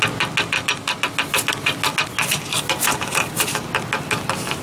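A small plastic toy figure tapping rapidly against a plastic toy plate, playing at eating. The clicks come quick and even, about five or six a second, and die away near the end.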